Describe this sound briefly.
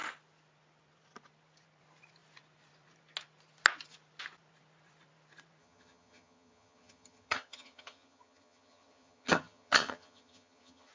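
Irregular sharp metal clicks and clinks of an Allen key working the bolts on a rusty air compressor cylinder head.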